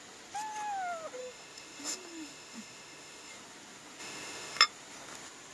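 A metal spoon clinks once, sharply, against a ceramic bowl about five seconds in, with a few fainter clicks around it. Near the start come two short calls, each falling in pitch, the second lower than the first.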